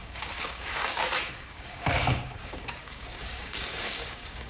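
Crisp crackling of raw leaves being plucked from a bunch, bitten and chewed, with soft rustling of the leaves. The sharpest crunch comes about two seconds in.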